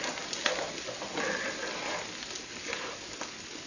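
Corn frying in margarine in a skillet, a steady sizzle with crackles, while a spoon scrapes and stirs the kernels around the pan.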